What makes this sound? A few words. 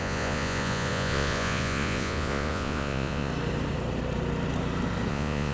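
snowblower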